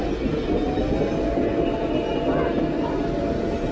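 Passenger railcars of a steam excursion train rolling past on the rails: a steady rumble of wheels and running gear, with a faint steady ringing tone over it.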